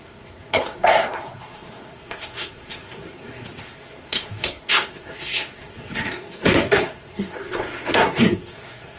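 Steel pan and kitchen utensils clinking and knocking at irregular intervals, with a short metallic ring about half a second in.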